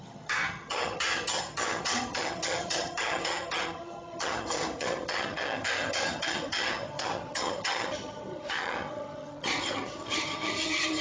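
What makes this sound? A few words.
hammer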